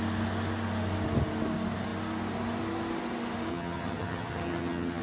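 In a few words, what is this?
travel lift engine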